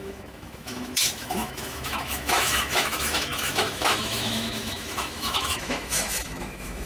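Staffordshire Bull Terrier panting at an iFetch automatic ball launcher, with a run of sharp clicks and knocks from its claws on the wooden floor and its muzzle and the ball against the launcher's plastic funnel, the loudest about a second in. Near the end a steady high whine starts: the launcher's motor.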